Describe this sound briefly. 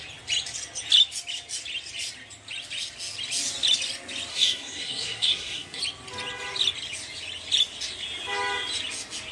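Caged budgerigars chirping and chattering: bursts of quick, high chirps with a few longer pitched calls mixed in.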